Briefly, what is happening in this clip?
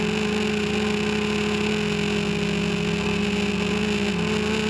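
Quadcopter drone's electric motors and propellers humming steadily, heard from the camera mounted on the drone itself.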